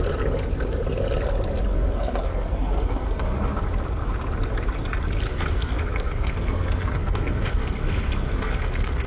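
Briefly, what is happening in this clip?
Sparkling drink poured into a champagne flute and fizzing: a steady hiss with many tiny pops.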